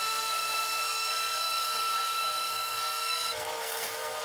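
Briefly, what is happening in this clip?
Small DC gear motors driving a cardboard model's conveyor belts, running with a steady high whine.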